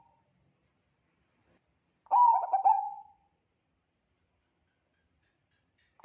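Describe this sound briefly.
Zebra dove (perkutut) cooing.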